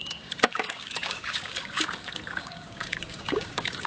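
Water splashing and sloshing against the side of a small wooden boat as a hampala is released by hand into the water, with a few sharp knocks.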